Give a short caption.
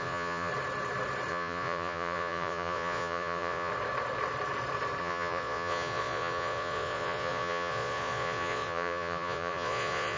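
Benchtop drill press running with a steady whine, spinning a wooden hand-plane knob that is being sanded with a sanding sponge and sandpaper, and the hiss of the abrasive comes and goes over the whine.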